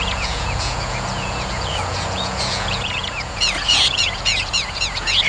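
Many small birds chirping in short, quick calls that crowd together about three and a half seconds in, over a steady low rumble.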